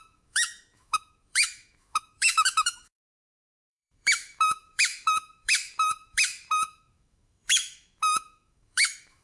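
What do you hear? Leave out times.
Squeaky rubber dog toy squeezed over and over: quick runs of short, high squeaks with brief pauses between the runs.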